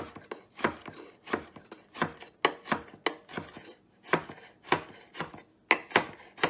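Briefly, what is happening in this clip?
Chef's knife rough-chopping tomatoes on a wooden cutting board.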